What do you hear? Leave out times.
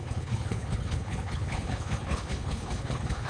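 Công nông farm truck's single-cylinder diesel engine chugging steadily as the truck drives along under a full load of crushed stone.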